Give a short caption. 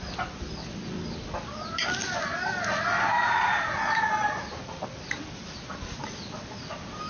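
Chickens clucking and a rooster crowing.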